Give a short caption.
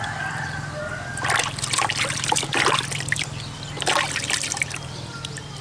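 Water splashing and trickling in a plastic basin as hands scoop and pour it over a baby monkey during a bath: irregular splashes and drips, some in quick runs.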